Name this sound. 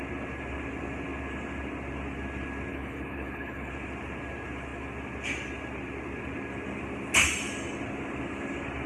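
barbell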